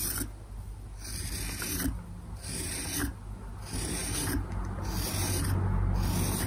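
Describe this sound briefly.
Scraping strokes across the surface of a slip-coated clay pot.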